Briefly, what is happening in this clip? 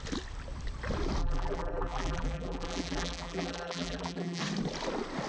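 River water sloshing and splashing around legs as someone wades through a shallow river.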